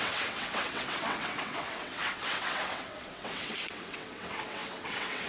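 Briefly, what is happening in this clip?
Cloth rustling and handling noises as clothes are pulled from a shelf and handled, with a few sharp light knocks and clicks.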